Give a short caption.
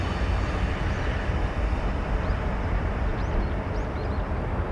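Moka Railway's C12 66 steam tank locomotive pulling away with its train.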